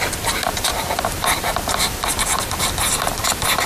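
A stylus writing by hand on a tablet screen: an irregular run of light ticks and short scratches as a word is written.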